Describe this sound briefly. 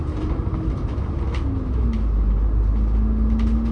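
Bus diesel engine idling steadily.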